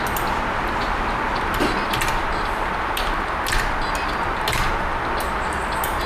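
Scattered light clicks from computer controls, about one a second and irregular, as an image is edited, over a steady background hiss.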